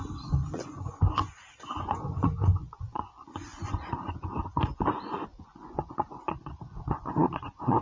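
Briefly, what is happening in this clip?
Handling noise from a camera being moved and set down: irregular low rumbling, partly wind on the microphone.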